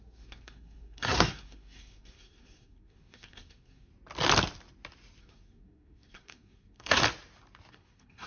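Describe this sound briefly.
A deck of oracle cards being shuffled by hand.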